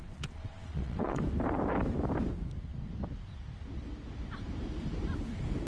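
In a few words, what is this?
wind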